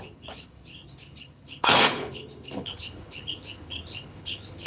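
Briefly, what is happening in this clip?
Metal parts of an old Makita groove cutter clicking and knocking as the armature with its bearing is handled and fitted into the gear housing. There is a string of light clicks and several louder knocks.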